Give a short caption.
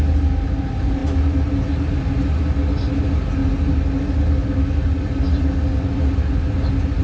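Cab noise of a class 186 Bombardier TRAXX electric locomotive under way: a steady low rumble with a constant hum, and light ticks and squeaks scattered over it.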